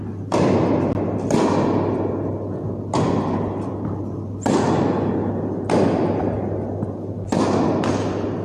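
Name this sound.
tennis ball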